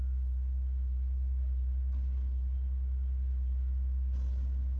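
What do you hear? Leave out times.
Mack front-loader garbage truck's diesel engine running at steady high revs while the hydraulic lift arms dump a dumpster over the cab and come back down.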